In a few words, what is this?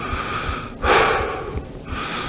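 breathing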